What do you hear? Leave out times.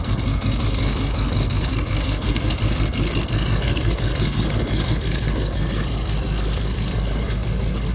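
The DHC-2 Beaver's Pratt & Whitney R-985 nine-cylinder radial engine starting.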